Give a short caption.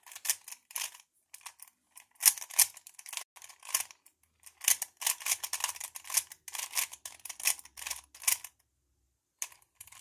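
A plastic 3x3 Rubik's cube being turned fast by hand in a timed solve. Its layers click and clack in rapid runs of turns, with brief pauses between runs.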